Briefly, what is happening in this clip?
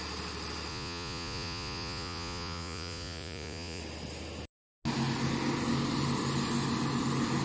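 Diesel engine of a farm machine running steadily.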